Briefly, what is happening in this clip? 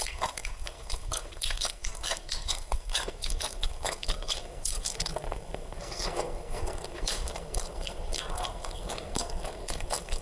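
Biting and chewing of wax bottle candy: the wax shells crack and crunch in many quick, sharp clicks.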